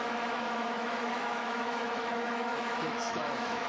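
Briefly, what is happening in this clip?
Stadium crowd blowing vuvuzelas together: a continuous buzzing drone on one low note with many overtones.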